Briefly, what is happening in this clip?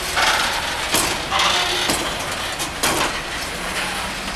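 Freight train of heavy flatcar wagons rolling slowly past, with the wagons giving off irregular knocks and clanks and a few short squeals over a steady low rumble.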